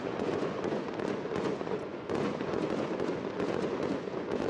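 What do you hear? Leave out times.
A fireworks display.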